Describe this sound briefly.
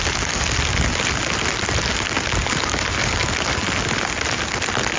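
Steady rain falling, a dense, even hiss of drops throughout.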